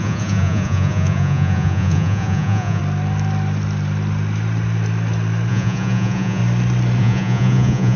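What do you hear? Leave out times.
Engine of a modified Suzuki Samurai off-roader running under load as it climbs a steep slope on its winch cable.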